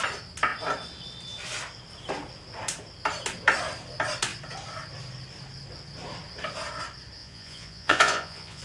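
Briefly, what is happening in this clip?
Insects chirring steadily on one high note.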